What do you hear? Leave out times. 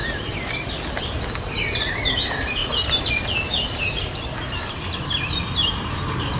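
Several small birds singing and chirping at once.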